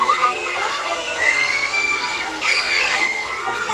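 A crowd of children shouting and cheering at once, many high voices overlapping, with one long high shout held for about a second starting about one and a half seconds in.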